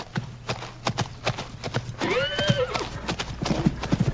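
Horses' hoofbeats on grass, a quick run of uneven thuds as they trot and canter. About two seconds in there is one short high call, rising then falling.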